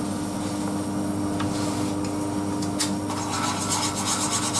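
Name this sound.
chopsticks on pan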